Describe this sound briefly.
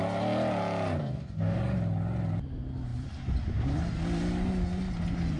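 Off-road race vehicle engines running hard, their pitch rising and falling repeatedly as they rev and drop back.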